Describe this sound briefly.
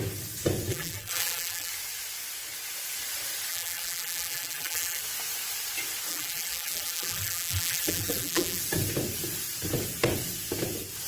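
Pork belly stir-frying in hot oil in a pan.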